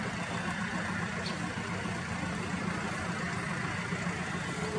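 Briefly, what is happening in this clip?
Nepal Airlines Airbus A330's twin jet engines running as the airliner rolls out along the runway after landing: a steady roar with a low hum.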